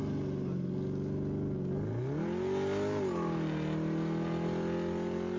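2005 Pontiac GTO's 6.0-litre V8 engine under acceleration, heard from inside the cabin. The revs climb sharply about two seconds in, fall back a second later, then hold steady before easing off near the end.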